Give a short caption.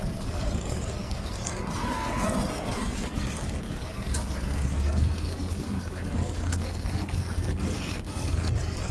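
Car engine and road noise heard from inside the cabin while driving: a steady rumble.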